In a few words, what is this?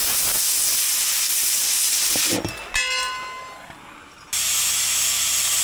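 cutting torch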